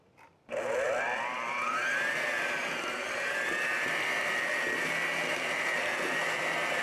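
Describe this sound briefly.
A few light taps.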